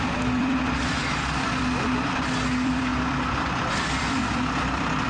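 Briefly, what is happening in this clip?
Farm tractor's diesel engine running steadily under load.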